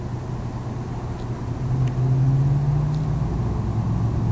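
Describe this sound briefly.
A motor vehicle's engine running steadily with a low hum.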